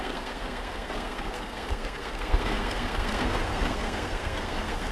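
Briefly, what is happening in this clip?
Steady rain on a window pane.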